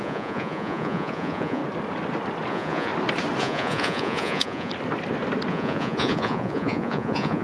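Heavy fall of large hailstones drumming down, a dense steady clatter with sharper clicks of single stones striking, more of them from about three seconds in.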